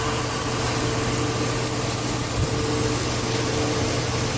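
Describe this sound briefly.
Steady hissing rush of steam and water through a Dunham No. 1 steam trap on a test rig while it drains condensate into a sink, with a low steady hum beneath.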